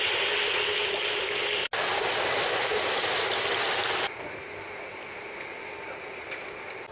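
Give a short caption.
Steady rushing of water and wind on a cruise ship's open deck at sea, with a faint steady hum.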